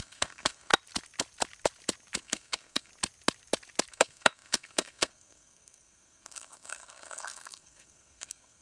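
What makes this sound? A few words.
mortar and pestle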